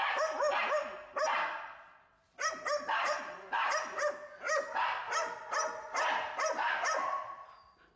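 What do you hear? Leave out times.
A young shepherd–border collie mix puppy barking over and over in quick volleys.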